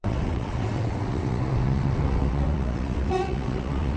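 Street traffic noise with a steady low vehicle rumble, and a brief car horn toot near the end.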